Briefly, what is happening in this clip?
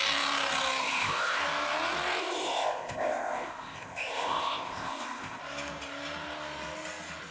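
BMW E36 drift car's engine revving up and down under power while its rear tyres squeal through a slide.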